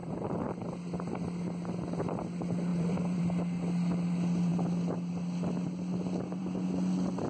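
Mercury 75 hp four-stroke outboard running steadily at high throttle, around 5,500 rpm, driving a pontoon boat at speed. Wind buffets the microphone throughout, and the engine note dips briefly just before the end.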